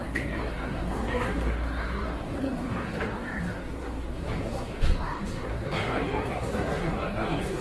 In the restaurant, Binaural recordings, Zoom H4n+ Soundman OKM II